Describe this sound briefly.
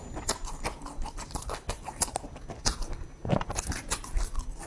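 Close-miked chewing of a soft, crumbly yellow cake.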